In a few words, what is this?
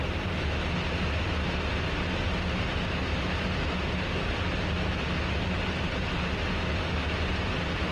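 clicks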